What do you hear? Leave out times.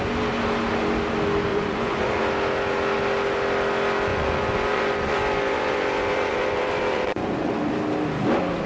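Racing stock car's V8 engine heard from inside the car, running at high, nearly steady revs.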